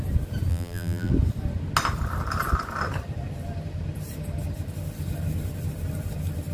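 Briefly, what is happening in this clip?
Whole spice seeds poured from small bowls into a plastic grinder jar.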